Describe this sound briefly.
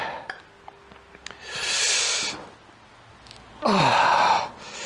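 A man breathing hard through a set of dumbbell flies.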